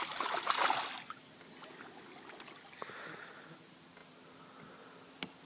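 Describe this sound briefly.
A black bass striking a topwater walking lure on the surface.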